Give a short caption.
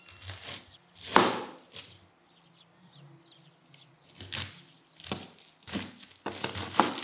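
Large knife cutting and chopping through a crisp head of white cabbage on a wooden board: irregular crunching cuts, a few sharp and loud.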